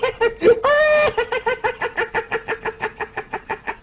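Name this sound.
laughter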